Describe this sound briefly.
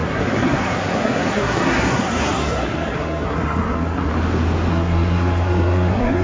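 Road traffic on a city street: cars passing one after another, several swelling and fading over a steady noise. There is wind noise on the microphone.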